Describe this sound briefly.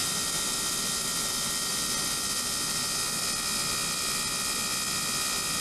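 Ultrasonic tank rig running with its small motor-driven pump: a steady mechanical whir and hiss with several constant high whines.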